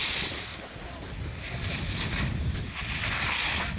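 Snowboard sliding and carving through soft spring slush, a hissing scrape that swells and fades with each turn, over wind rumble on the microphone.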